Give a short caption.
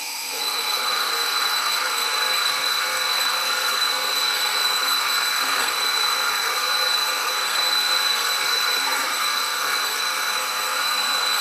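Hardinge CHNC CNC lathe cutting a 1/2-13 thread in a G76 threading cycle: the spindle, a three-phase motor on a variable-frequency drive, turning at 250 RPM with coolant flowing over the work.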